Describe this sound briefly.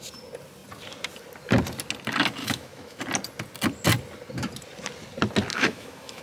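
Keys jangling and clicking as a caravan's drawbar box is unlocked and opened.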